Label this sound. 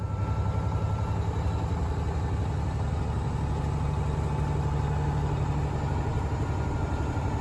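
truck engine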